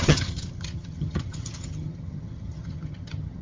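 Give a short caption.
Handling noise from a partly dismantled Canon Pixma MP560 inkjet printer: scattered light clicks and knocks of its plastic and metal parts.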